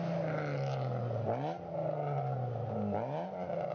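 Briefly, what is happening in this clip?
Rally car engine revving hard, its pitch climbing and dropping again and again as it works through the gears.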